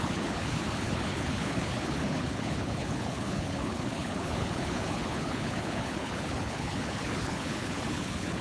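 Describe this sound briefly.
Ocean surf: a steady rush of waves breaking and washing up a shallow beach, with wind rumbling on the microphone.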